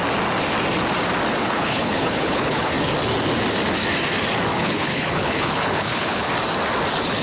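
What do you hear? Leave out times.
Jet engines of A-10 Thunderbolt II attack jets (General Electric TF34 turbofans) running on the ground: a steady rushing noise with a thin high whine.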